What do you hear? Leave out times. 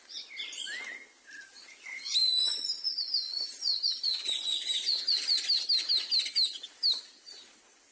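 Birds chirping and calling, with quick runs of repeated high notes, over a steady high hiss.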